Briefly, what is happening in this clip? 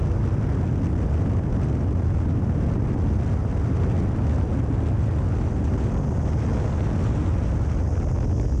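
Heavy, steady wind noise on the microphone at highway speed, over the running engine of a Kawasaki Ninja 300 parallel-twin motorcycle.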